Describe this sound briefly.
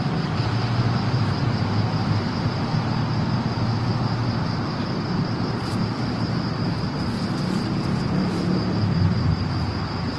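Insects chirring in a steady, fast-pulsing high trill over a low, rumbling hum that swells and fades.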